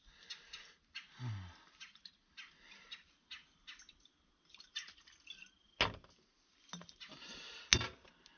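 Bourbon poured from a glass bottle into an enamel camp mug. Near the end come two sharp knocks as the bottle is set back on the table and its cork stopper pressed in, the second one louder.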